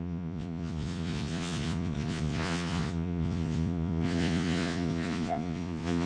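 Shopping cart rolling and rattling, heard from a camera riding in the cart, with a dense low rumble and scattered sharper clatters.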